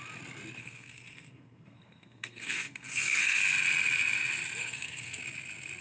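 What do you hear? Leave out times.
Plastic toy tractor's geared wheels spun by hand, with a few clicks.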